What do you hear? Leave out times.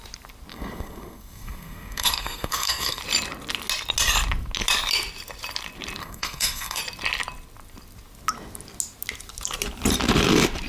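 Close-up chewing of crunchy muesli.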